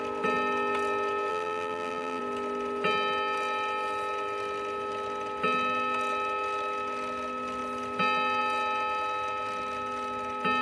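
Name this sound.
chime clock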